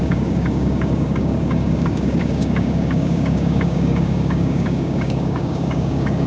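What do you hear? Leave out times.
Semi-truck engine and road noise heard inside the moving cab.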